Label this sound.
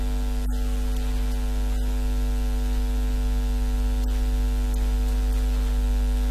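mains hum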